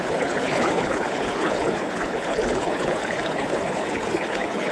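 Steady rush of flowing river current.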